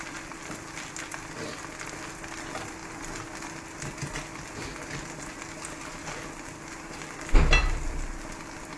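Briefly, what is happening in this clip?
Grated cheese frying in a pan, sizzling steadily with small crackles.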